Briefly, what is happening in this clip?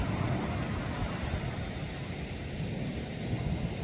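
Ocean surf breaking and washing up the beach: a loud, continuous rushing rumble that swells and eases as waves break.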